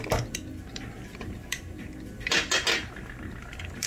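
Small hard objects being handled and set down: sharp clinks and knocks, a couple right at the start, a quick run of three about two and a half seconds in, and one more near the end.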